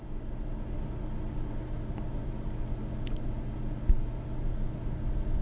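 Steady low rumble with a faint hum, with a brief click and then a single low thump about three and a half seconds in.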